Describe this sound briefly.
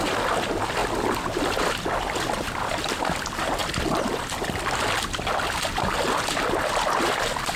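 People wading through knee-deep floodwater.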